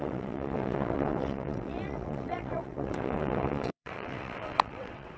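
Steady rush of surf and wind on the microphone, with faint voices in the background. The sound cuts out for a moment about three and a half seconds in, and a single sharp click comes about a second later.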